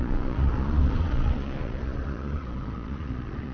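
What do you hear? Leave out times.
Road traffic.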